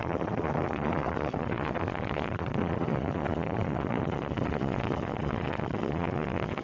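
Hero Xtreme 160R single-cylinder motorcycle riding along at a steady pace, its engine running under heavy wind buffeting on the microphone.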